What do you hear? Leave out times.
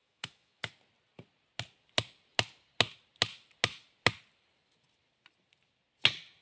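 Sharp wooden knocks as stakes are driven into the ground with a wooden stick.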